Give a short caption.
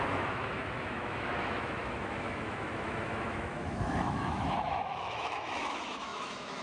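Aircraft flying past: a loud, steady rush of engine noise with repeated sweeping changes in pitch.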